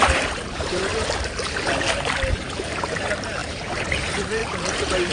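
Water splashing and sloshing around the legs of several people wading thigh-deep through a muddy estuary, with faint voices calling.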